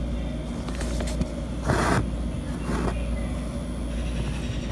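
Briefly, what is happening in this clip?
Embroidery thread being drawn through fabric stretched in a hoop while making long satin stitches.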